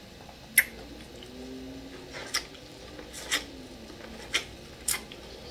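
Mouth sounds of eating seafood-boil corn on the cob: five sharp smacks and clicks, about a second apart, from biting the cob and sucking the fingers.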